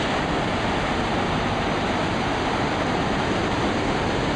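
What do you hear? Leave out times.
Sea surf breaking and washing up a sandy beach: a steady, continuous rush of waves, with wind rumbling on the microphone.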